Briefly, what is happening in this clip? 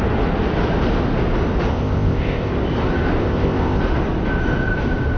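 New York City subway D train rolling into an underground station: a loud, steady rumble of steel wheels on rail.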